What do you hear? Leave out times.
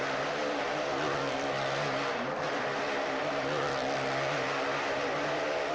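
Motorcycle engine held at steady high revs while riding round the vertical wooden wall of a wall-of-death drum, loud throughout.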